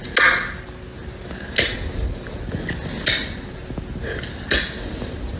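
A person kissing a kitten's head: four short lip-smack kisses about a second and a half apart, the first the loudest.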